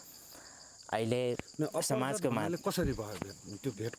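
Steady, high-pitched drone of insects in the vegetation, with a person speaking over it from about a second in.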